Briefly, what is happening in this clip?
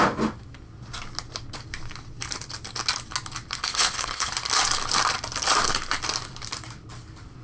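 Foil trading card pack wrappers and box packaging crinkling and tearing as the packs are handled and opened, with a few sharp clicks and taps in between.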